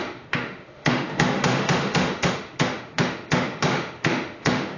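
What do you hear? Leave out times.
A Hattersley & Davidson spring power hammer of about 100 weight striking.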